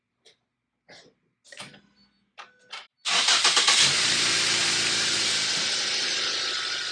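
A few light knocks and clicks, then about three seconds in a small minivan's engine cranks briefly, catches and runs steadily. It is a strong start on a seven-year-old lead-acid battery that had been desulfated with a stick welder.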